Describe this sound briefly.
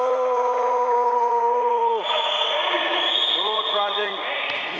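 Voices shouting and calling out in an echoing sports hall, with the thuds of a futsal ball kicked and bouncing on the court floor.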